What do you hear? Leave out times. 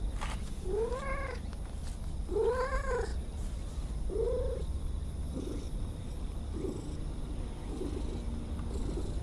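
Stray cat meowing again and again in short calls that rise and fall in pitch, about a dozen over the stretch, with a steady low purr beneath as it is stroked.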